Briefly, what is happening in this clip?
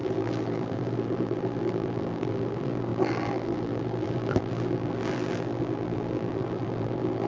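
Stick-welding arc from a 6010 electrode running the open root pass on pipe, uphill: a steady buzzing hum with scattered sharp pops and crackles.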